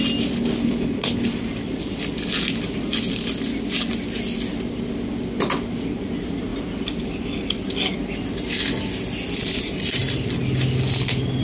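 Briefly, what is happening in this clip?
Plastic wrapping being torn and crinkled off a new stainless exhaust pipe: irregular rustling, tearing and small clicks.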